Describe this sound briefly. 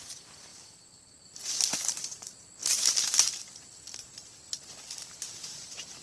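Footsteps pushing through dry leaf litter and brush, rustling and crackling dry stems and palm fronds in uneven bursts, with a few sharp snaps of twigs.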